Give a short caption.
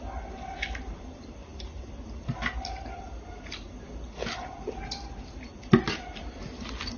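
Metal spoon scooping saucy food from a large metal tray: faint, irregular scrapes and clinks, some with a short ring of the tray, and wet chewing between them.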